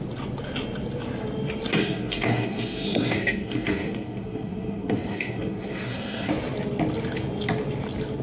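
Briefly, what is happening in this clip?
A bare hand mixing and scooping rice on a steel plate: soft wet squishing with scattered sharp clicks against the plate.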